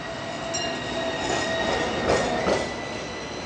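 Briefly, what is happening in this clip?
An Athens tram passing close by, its wheels squealing in steady high whines over a run of sharp clicks from the rails.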